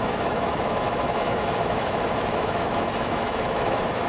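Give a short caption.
Film projector running with a steady mechanical whir as the home-movie reel plays.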